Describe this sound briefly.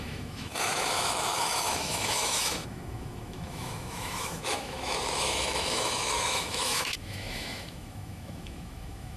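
Leather being handled, rubbed and cut on a plastic work board. Two stretches of steady scraping come first.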